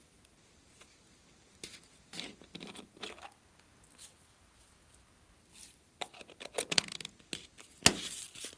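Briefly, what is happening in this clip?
Tiny plastic sprinkles shaken and poured out of a small plastic pumpkin-shaped jar, rattling and rustling in short bursts.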